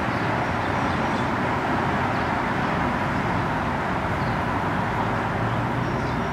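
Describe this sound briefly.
Steady background hiss and rumble.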